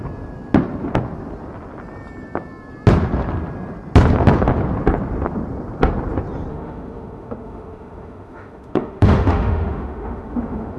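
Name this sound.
fireworks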